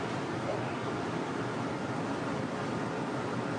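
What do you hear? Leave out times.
Steady, even rushing noise like a running fan or ventilation.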